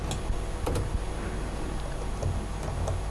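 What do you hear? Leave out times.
Scattered computer keyboard keystrokes and mouse clicks, a dozen or so irregular sharp clicks, over a low steady hum.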